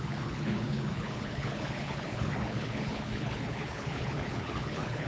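Thermal brine water rushing steadily from the inlet into a deep stainless-steel bathtub and fizzing as it fills the tub, a 'champagne bath'.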